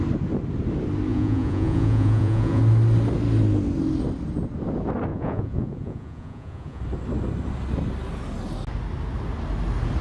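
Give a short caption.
City street traffic.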